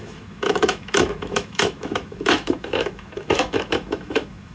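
Hands working at the plastic top cover and casing of a Kindermann AV100 slide projector to work it loose. A run of irregular clicks, taps and scrapes starts about half a second in, with the sharpest click about halfway.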